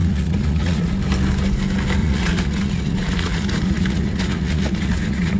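Paper coffee filter rustling and crinkling as its cut fringe is handled and fitted over a sock puppet, with many small soft crackles over a steady low hum.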